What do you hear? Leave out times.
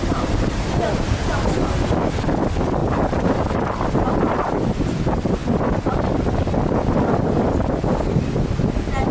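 Qiantang River tidal bore breaking along a river embankment: a steady rush of churning water, with wind buffeting the microphone.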